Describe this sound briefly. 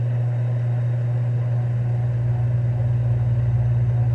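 Small metal lathe's spindle motor running at a steady speed with a steady hum, turning a tap held in a T-handle against a spring-loaded center.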